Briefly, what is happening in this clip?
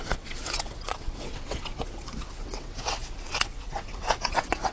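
Close-miked eating sounds from a mukbang of red-braised beef bone marrow: wet chewing and smacking, with a dense run of quick wet clicks and squelches.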